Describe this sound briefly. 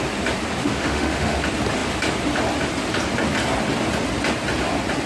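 Irregular light clicks and taps from hands handling battery wire clips and the phone, over steady low background noise.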